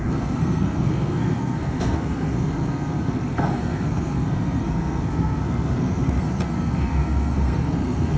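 Mushroom cream sauce bubbling and sizzling in a frying pan, a steady rumbling hiss with a few faint clicks. It cuts off suddenly near the end.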